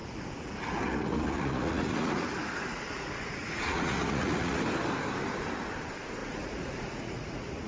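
Sea waves breaking and washing up a pebble beach, two surges about three seconds apart.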